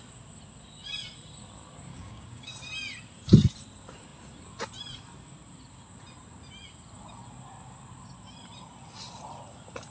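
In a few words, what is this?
animal calls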